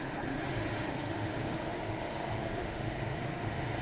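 Small petrol engine running steadily at a constant speed.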